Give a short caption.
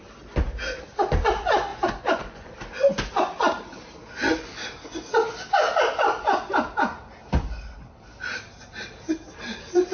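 Two young men laughing hard in several bouts, each a run of quick breathy bursts, with short quieter pauses between them.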